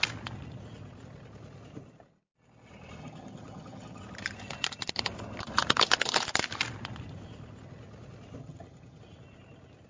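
Car tyre rolling over plastic toys on asphalt, cracking and snapping them in a dense run of sharp cracks about five seconds in, with a shorter run of crunches at the very start. The car's engine hums low and steady underneath.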